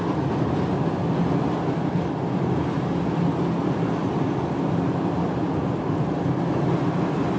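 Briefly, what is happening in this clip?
Steady road and wind noise inside a car cruising at highway speed: an even rush of tyres and air with no changes.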